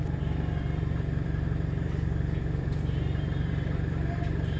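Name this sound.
bus engine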